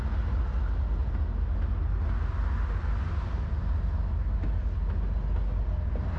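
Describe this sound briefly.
Norfolk Southern freight train rolling past below, a steady low rumble of its cars on the rails mixed with highway traffic, with two brief high squeals.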